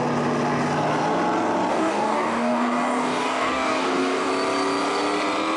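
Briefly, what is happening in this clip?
Ford Mustang drag-racing engines on the starting line, running at a steady note.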